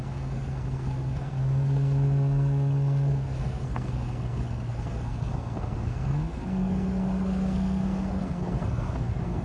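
Car engine and road noise heard from inside the cabin while driving: a steady low engine drone that glides up in pitch about five and a half seconds in as the car accelerates, then holds.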